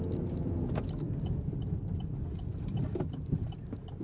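Steady road and engine rumble inside a moving car's cabin. From about halfway through, a turn-signal indicator ticks at about three clicks a second.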